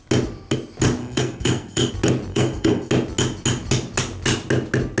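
Mallet tapping a socket down onto a Makita grinder's armature shaft, driving the ball bearing onto the spindle: an even run of light taps, about three a second, each with a short metallic ring.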